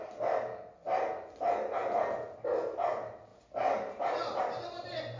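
Dog-like barking: a run of short barks, about two a second, with a brief pause a little past halfway.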